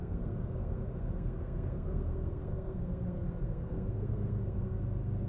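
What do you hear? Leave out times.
Volvo B9TL double-decker bus heard from on board: the diesel engine runs steadily under road and cabin rumble.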